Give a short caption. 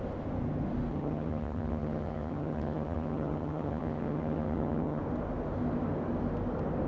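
Three-engined AgustaWestland AW101 Merlin helicopter flying overhead: a steady, low rotor and turbine drone that slowly grows louder.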